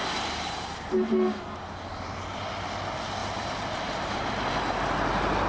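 A Volvo FH truck's diesel engine and tyres on a wet road as it passes, with two short horn toots about half a second in.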